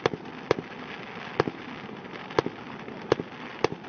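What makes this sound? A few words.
fireworks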